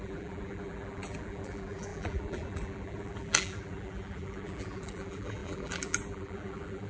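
Light sharp clicks and taps of watches and metal bracelets being handled, the loudest about three and a half seconds in and a small cluster about six seconds in, over a steady low room hum.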